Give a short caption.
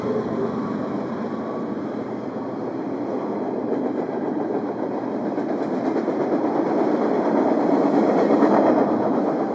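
Cars of a BNSF intermodal freight train rolling past, with wheels clattering over the rails. The steady rumble swells and eases as cars go by.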